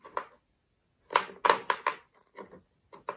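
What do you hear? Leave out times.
Painted sea pebbles clicking and knocking against one another and the tray as they are picked up, slid and set in place by hand. The taps are irregular, with a few sharper knocks among them.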